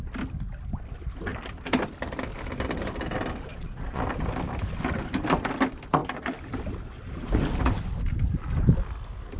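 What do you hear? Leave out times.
Wind and sea noise aboard a sailing yacht under way, with irregular knocks and rattles from the boat throughout.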